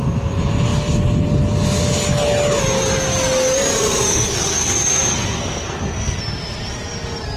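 E-flite Viper electric ducted-fan jet model at full throttle on takeoff and climb-out: a high, steady fan whine over a rushing noise. It grows loudest about five seconds in, then fades as the jet climbs away.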